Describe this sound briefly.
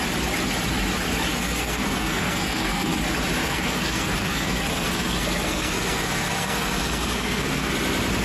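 Steady hiss of running water with no distinct events.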